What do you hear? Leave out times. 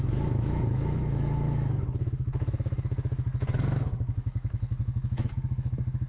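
Honda Rancher 350 ES ATV's single-cylinder engine running at low speed while being ridden over snow and mud.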